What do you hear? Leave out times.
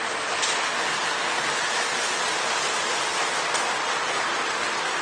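Model train running on the layout's track: a steady rumble and whir.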